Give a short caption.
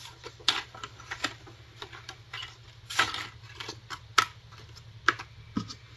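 Paper banknotes being handled: a few scattered soft rustles and light taps as bills are pulled from and slid into a bill rack.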